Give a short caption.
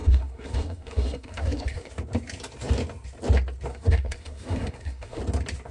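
Screws being driven back in during refrigerator reassembly.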